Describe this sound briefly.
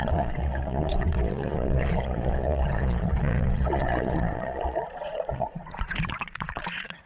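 Water heard through a submerged camera.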